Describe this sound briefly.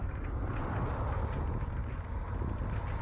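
Wind buffeting the camera microphone in the rain: a constant low rumble with a spatter of small raindrop ticks.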